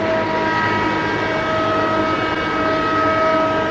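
EMD GT46MAC (WDG4) diesel-electric locomotive sounding a long horn blast, a chord of several steady notes held almost to the end, over the rumble of the approaching train.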